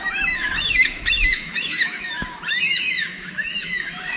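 A flock of birds calling as it flies over: many short, overlapping calls, each rising and then falling in pitch.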